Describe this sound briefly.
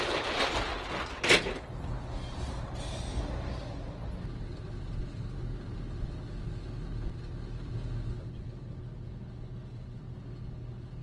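Night-time city street sounds with a vehicle passing.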